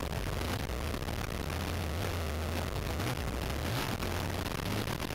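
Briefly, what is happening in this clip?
Pit bike's single-cylinder engine recorded on board, with heavy wind and rumble on the microphone.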